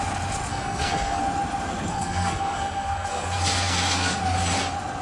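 Tram running slowly round a curve, heard through an open window, with a steady whining tone and a low hum. A louder hissing rush comes about three seconds in and lasts about a second.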